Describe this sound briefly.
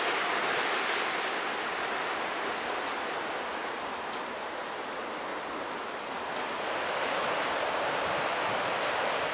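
Sea surf washing on a rocky shore: a steady rushing wash that swells and eases slowly.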